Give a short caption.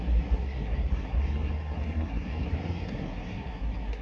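Low steady rumble heard inside a stationary car's cabin, fading slowly, with a few faint light ticks scattered through it.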